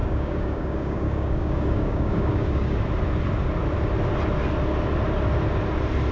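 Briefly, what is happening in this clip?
A moving road vehicle's engine running steadily, mixed with wind and road noise on the microphone: a constant low drone with a steady hum and no changes in pace.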